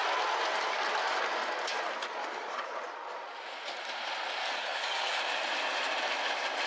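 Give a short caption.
Ride-on miniature railway train.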